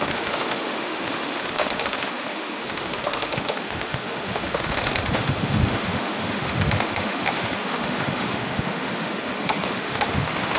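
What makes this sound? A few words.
wind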